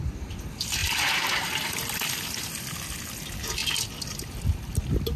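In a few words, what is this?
rice pouring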